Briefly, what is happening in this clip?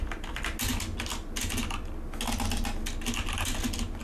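Typing on a computer keyboard: a few scattered key clicks.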